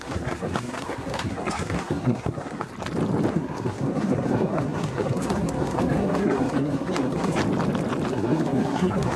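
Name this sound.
geyser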